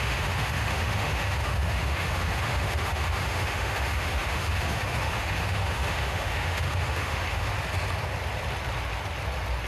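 Model train running on the layout's track: a steady low motor hum with the rattle of wheels on rails, fading a little near the end.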